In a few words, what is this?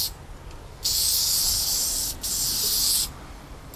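spray paint can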